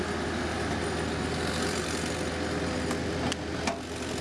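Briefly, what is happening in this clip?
A gasoline chainsaw cuts through an oak log.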